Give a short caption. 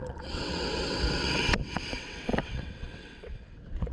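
A scuba diver breathing underwater through an open-circuit regulator.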